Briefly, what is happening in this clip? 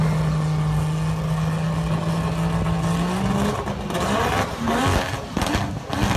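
A modified Ford Cortina and a Nissan Skyline race car are held on steady revs at a drag-strip start line.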